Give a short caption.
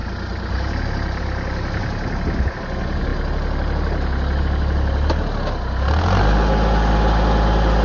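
Kubota GL 301 compact tractor's diesel engine running while its front loader works snow, its note rising and falling with the load.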